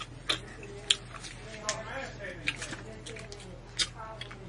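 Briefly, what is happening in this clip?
A person chewing a fresh piece of Kool-Aid chewing gum.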